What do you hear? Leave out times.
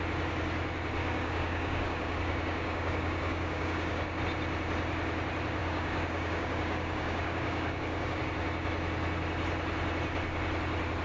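Engine of a purse seine fishing boat running steadily under load while towing a disabled boat through rough sea, a constant low hum with no change in speed.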